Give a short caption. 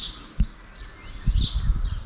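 Small birds chirping and singing.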